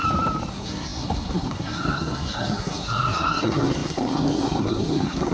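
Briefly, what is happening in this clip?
Several motorcycles running and revving together close by.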